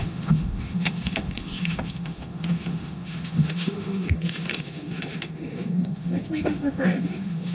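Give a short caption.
Small metal clicks and scrapes of pliers working a steel cotter pin out of the castle nut on an ATV's lower ball joint.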